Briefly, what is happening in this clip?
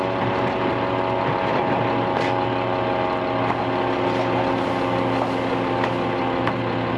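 Peterbilt 320 garbage truck with a McNeilus rear-loader body, its diesel engine idling with a steady low drone.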